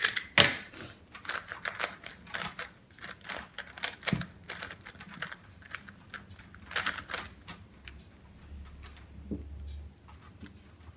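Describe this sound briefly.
Speed cubes being turned fast in turn: the 2x2 Cosmic Chuwen M, the Gan 356 X 3x3 and the Cosmic Wuque M 4x4, making dense runs of plastic clicks and rattles with brief pauses.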